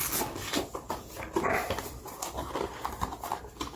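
Hands opening a cardboard trading-card box: scattered soft taps, scrapes and rustles of the cardboard, with one brief louder scrape about one and a half seconds in.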